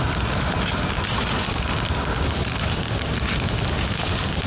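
Freshly lit dry-grass tinder crackling with many small irregular pops as the fire catches, mixed with the rustle of dry grass and twigs being laid onto the flame.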